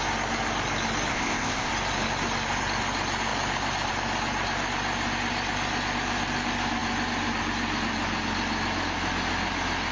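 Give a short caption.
Mack E7 12.0-litre inline-six turbo diesel of a semi truck idling steadily.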